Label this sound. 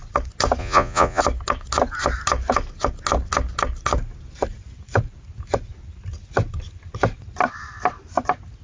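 knife chopping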